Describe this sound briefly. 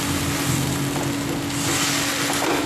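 Wooden spatula stirring bread crumbs cooking in milk in a non-stick kadai, with a steady sizzle from the mixture and three sharp knocks of the spatula against the pan. A low steady hum runs underneath.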